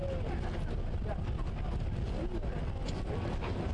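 Steady wind rumble buffeting the microphone, with scattered voices from a crowd underneath.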